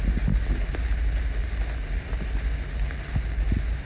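Several sparklers stuck in the grass fizzing with a steady hiss, over a low rumble and a few soft thumps.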